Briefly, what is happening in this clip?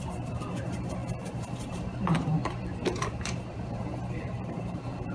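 A plastic spice shaker of dried thyme being shaken.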